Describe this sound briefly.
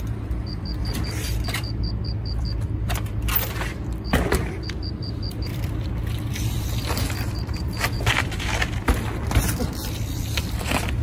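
Yeti mountain bike being ridden in trials practice: repeated short runs of rapid ticking from the rear freehub as the pedals are ratcheted, with occasional knocks and scrapes from the tyres and frame as the bike hops and lands.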